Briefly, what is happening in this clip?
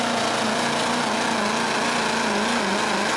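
Diesel engine of a 2004 Chevy pickup, a Duramax V8, held at full throttle while it drags a weight-transfer pulling sled, running loud and steady.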